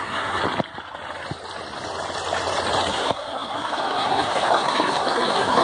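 Water gushing out of a split in a tree trunk in a steady, rushing stream. The level drops sharply about a second in and then gradually builds back.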